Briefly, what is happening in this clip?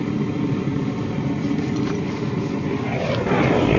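A motor running steadily with an even hum.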